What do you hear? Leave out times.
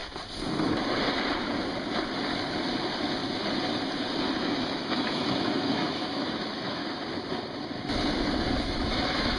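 Snowboard riding down a groomed slope.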